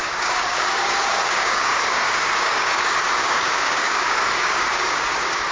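A large audience applauding, faint, swelling and then fading away.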